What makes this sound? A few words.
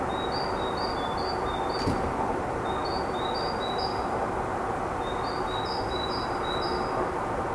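songbird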